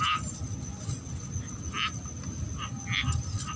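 Frogs calling in a wet rice paddy: three short croaks spaced a second or more apart, over a steady high-pitched insect drone.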